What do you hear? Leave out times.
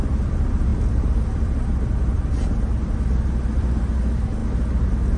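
Steady low rumble of a car driving on a rain-wet road: engine and tyre noise.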